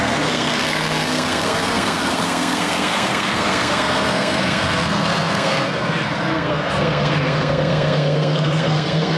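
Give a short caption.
A pack of hobby stock race cars running laps, their engines a loud continuous drone that swells and shifts in pitch as the field goes past.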